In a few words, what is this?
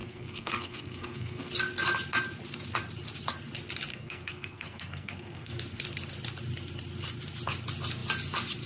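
spatula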